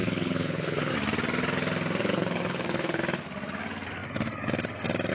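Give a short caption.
Aixam microcar's engine running and revving up and down as it drives across grass, its pitch rising and falling, with a few brief dips.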